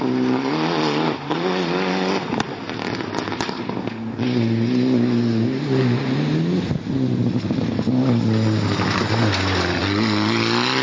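Rally car engine working hard on a gravel stage, its pitch climbing and dropping again and again through gear changes and lifts, over a hiss of tyres and flung gravel. The sound breaks off sharply a few times.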